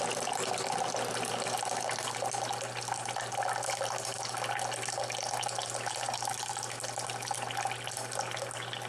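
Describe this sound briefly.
Keurig B40 coffee brewer dispensing a cup of hot water with no pod.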